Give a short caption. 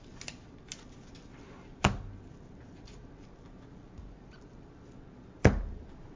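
Gloved hands handling trading cards and a clear plastic card holder: a few light clicks.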